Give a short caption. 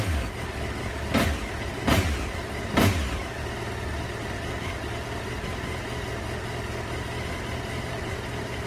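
Honda CBR954RR's inline-four engine idling.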